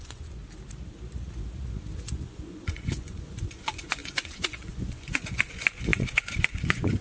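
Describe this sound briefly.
A flintlock military rifle being loaded by hand at the muzzle: scattered sharp clicks and taps in small clusters, with some rustling.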